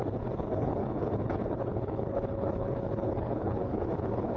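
Steady, loud drone inside a military transport aircraft's cabin in flight: engine and airflow noise with a constant hum, and one faint click about one and a half seconds in.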